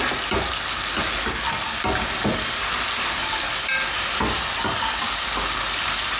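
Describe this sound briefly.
Lamb pieces and sliced onions sizzling in a metal pan while a spatula stirs them, a steady hiss broken by irregular scrapes and knocks of the spatula against the pan.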